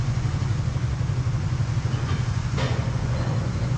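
A motorcycle engine running steadily, a low rapid pulsing with no change in speed.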